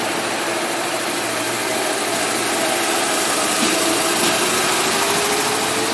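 JR 205 series 3100 electric train running past at low speed, a steady mechanical rumble. A hum rises slowly in pitch over the last few seconds.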